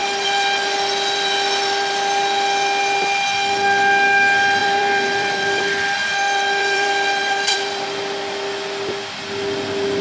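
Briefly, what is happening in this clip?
Nesting CNC router's HSD spindle running at speed as it cuts a wood panel: a loud, steady whine.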